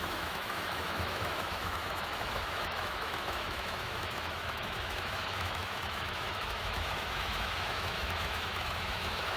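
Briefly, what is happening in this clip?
Model railway tank wagons rolling past on the track: a steady, even rushing of the metal wheels on the rails, with a low hum underneath.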